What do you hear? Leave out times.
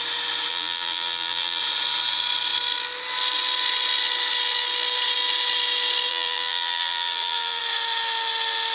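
Dremel-style rotary tool spindle on a Shapeoko 2 CNC router running at high speed as its bit mills a masked acrylic sheet: a steady high-pitched whine.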